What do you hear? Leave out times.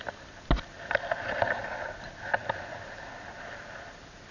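Handling noise from a spinning rod and reel and the angler's jacket close to the microphone: soft rustling and a few clicks.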